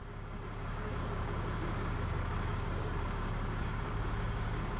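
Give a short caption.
Tow truck engine running with a steady low drone while the truck lifts a stranded car.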